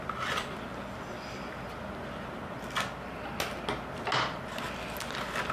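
Light rustling and a few short ticks of a flat reed weaver being drawn out from between the reed spokes of a woven basket. The sharpest tick comes a little past the middle.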